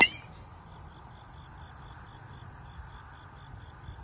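A golf club striking a ball: one sharp, ringing crack just after the start. Under it, insects chirp steadily at about four chirps a second.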